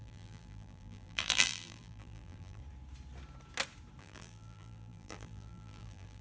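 Hands handling a plastic intercooler cover and its wiring in an engine bay: a short scraping rustle about one and a half seconds in, then two sharp clicks of plastic parts.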